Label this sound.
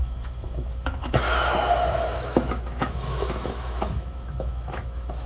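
sauce bottle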